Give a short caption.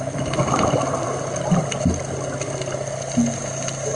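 Underwater sound.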